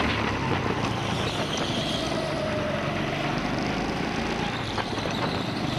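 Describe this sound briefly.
Go-kart motor running at racing speed as heard from on board, its whine rising and falling repeatedly as the kart speeds up and slows through the corners, over a steady rushing noise.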